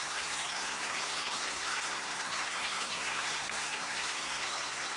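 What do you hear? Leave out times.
Creek water trickling steadily, with small drips and plips scattered through it.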